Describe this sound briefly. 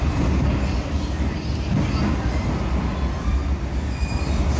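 Inside an MTR M-Train electric multiple unit car as it pulls out of the station: a loud, steady low rumble of wheels and running gear on the track.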